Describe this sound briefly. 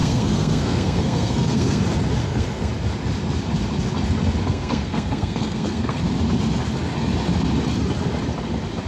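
Express train of LHB coaches running past at speed.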